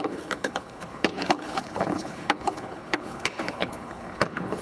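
Plastic trim clips on a Lexus GX 550's rear cargo-opening trim snapping loose as the trim is pulled off by hand: a run of sharp, irregular clicks and snaps.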